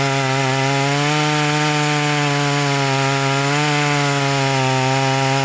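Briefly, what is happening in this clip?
Small 3800-model two-stroke chainsaw running at high revs while cutting through a log.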